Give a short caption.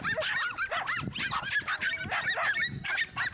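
A pack of dogs barking rapidly and without pause, many high barks overlapping, as they hold a cornered lizard at bay.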